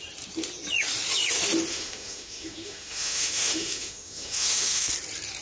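Rustling and scuffing of dry straw and dirt as goats move about, in several short swishes, with two brief high chirps just over half a second in and a sharp click near the end.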